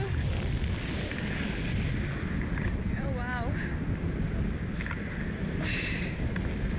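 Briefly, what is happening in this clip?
Steady rumble of air rushing over a camera microphone carried on a tandem paraglider in flight.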